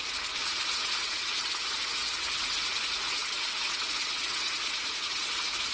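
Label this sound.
frying steak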